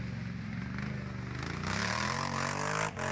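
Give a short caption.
4x4 ATV quad bike engine revving hard as its wheels spin in mud.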